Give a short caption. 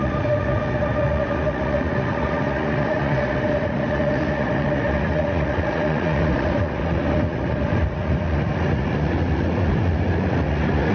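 Passenger train pulling out of an underground station, its coaches rolling past with a loud steady rumble.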